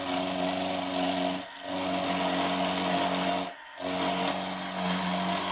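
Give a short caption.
Milling machine running.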